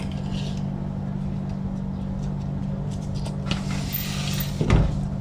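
A tape measure handled against a wire bar on a tabletop: light clicks and a brief sliding rasp, then a single thump near the end as it is set down, over a steady low hum.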